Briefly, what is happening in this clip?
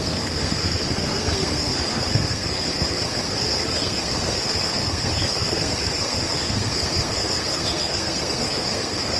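Water splashing and trickling down the rocks of a rockery waterfall, a steady rushing noise with no change in level. A constant high-pitched hiss or drone sits above it.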